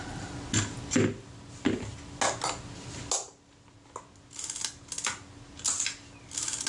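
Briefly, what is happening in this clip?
Small, sharp metallic clicks and taps from a Kodak Retina IIa camera and a brass pin spanner being handled.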